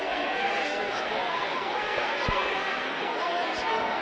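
Arena crowd murmur with faint distant voices calling out, and one short dull thump about two and a half seconds in.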